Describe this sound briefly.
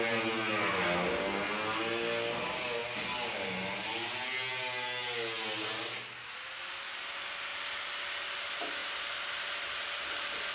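Grinder with a cutoff wheel cutting through the rusted sheet-metal cowl lip of a 1968 Chevy C-10, its steady whine sagging and wavering in pitch as the wheel bites into the metal.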